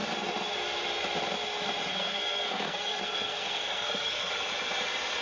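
Electric hand mixer running steadily with a high whine, its beaters whipping a white, foamy mixture in a plastic container.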